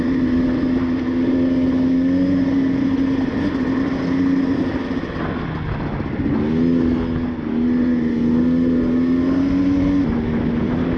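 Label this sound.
dirt bike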